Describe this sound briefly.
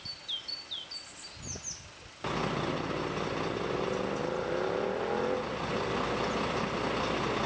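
A small bird chirping in quick series of short descending notes over quiet outdoor background.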